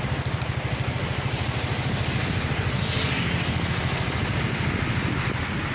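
Road traffic on a wet road, under a heavy fluttering rumble of wind buffeting the microphone. A motorcycle passes close about two and a half to three and a half seconds in.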